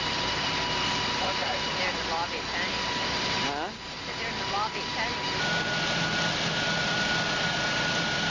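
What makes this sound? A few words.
fire engine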